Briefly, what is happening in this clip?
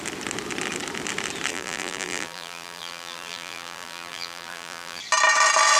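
A pestle pounding dry-roasted whole spices in a stone mortar.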